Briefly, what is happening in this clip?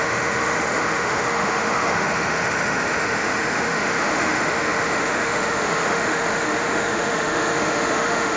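Air-cooled three-cylinder diesel engine running steadily at an even speed, coupled to a centrifugal water pump.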